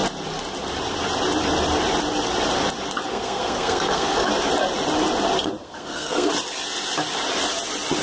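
Chicken, onions and spice powders sizzling steadily in a steel pot as they are stirred with a perforated metal spatula, with a few scrapes and clicks of the spatula on the pot in the second half.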